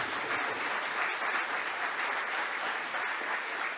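Audience applauding, a steady dense patter of many people clapping.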